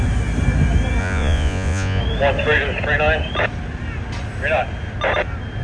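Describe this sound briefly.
Steady low rumble of fire apparatus engines running at a fire scene.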